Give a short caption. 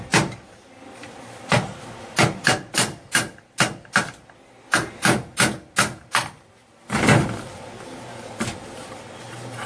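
Hammer blows on a screwdriver wedged under the metal end cap of a Jeep Wrangler JK front driveshaft's CV joint, driving the cap off. A few scattered knocks come first.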